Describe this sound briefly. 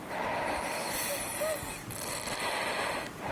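Close-up laboured breathing of a person with cystic fibrosis: slow breaths in and out with a crackly rattle from thick mucus in the lungs, still there after an hour of vest airway-clearance therapy.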